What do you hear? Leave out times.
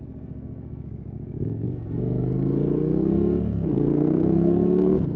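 KTM 1290 Super Adventure S's 1301 cc V-twin running through an aftermarket Wings exhaust, revs climbing and dropping through the gears with sharp breaks at each shift.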